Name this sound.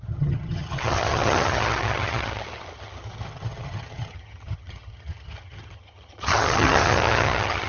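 sea waves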